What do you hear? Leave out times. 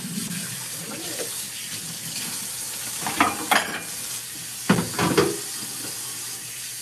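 Kitchen tap running steadily into a stainless steel sink.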